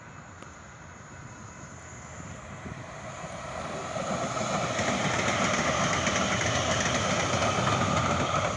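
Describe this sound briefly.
A large vehicle passing by.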